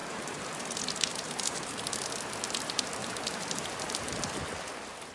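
Torrential rain falling in a steady hiss, with many small ticks of drops, fading away near the end.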